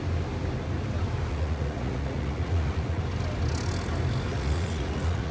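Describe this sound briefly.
River ferry's engine running with a steady low rumble under a wash of water and wind noise.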